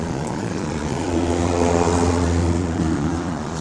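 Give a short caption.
A car passing on the road.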